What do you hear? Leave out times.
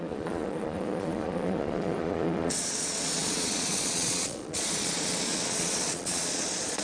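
Gravity-feed spray gun hissing as it sprays polyester primer in a series of passes.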